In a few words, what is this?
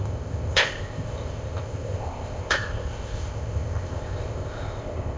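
dishes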